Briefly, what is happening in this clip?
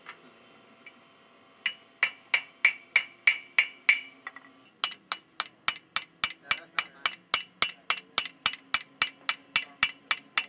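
Hand hammer striking a red-hot railroad spike on a steel anvil, forging it into a tomahawk head.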